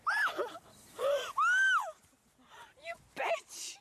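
Young women's voices squealing and shrieking in play: a string of short, very high-pitched cries that rise and fall in pitch, the longest and loudest about two seconds in, with shorter ones near the end.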